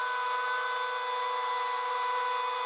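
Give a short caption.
CNC router spindle whining steadily as it mills an outline through thin aluminum sheet, with a cutting hiss under the whine.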